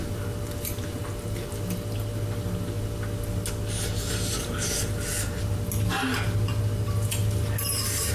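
Someone eating saucy stir-fried noodles with a fork: several short slurping and mouth noises, the loudest about six seconds in, over a steady low hum.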